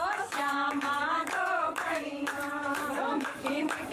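Group of women singing a Himachali Pahari bhajan kirtan, with hand claps keeping the beat at about two a second.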